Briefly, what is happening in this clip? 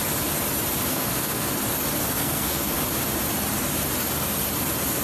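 Steady hiss of compressed air from a gravity-feed paint spray gun and its air supply while paint is sprayed, even and unbroken, with a faint low hum beneath.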